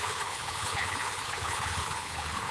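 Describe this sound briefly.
Alco-design WDM-3 class diesel locomotive approaching at speed.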